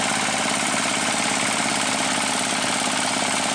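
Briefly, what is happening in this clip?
Chinese D30 diesel engine running steadily under load, driving the cutter of a water-channel trenching machine as it cuts a ditch through wet rice-field mud.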